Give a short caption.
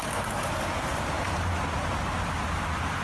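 Steady traffic rumble and road hiss.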